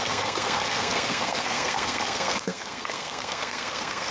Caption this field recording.
A stream in Shubie Park in late summer.